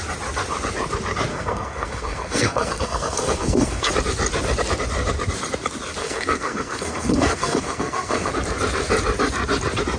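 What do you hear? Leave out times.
German Shepherd dogs panting steadily and rapidly close by, with about six short sharp knocks scattered through.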